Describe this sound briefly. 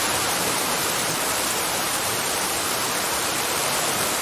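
Heavy rain pouring down in a storm: a loud, steady, dense hiss of falling water.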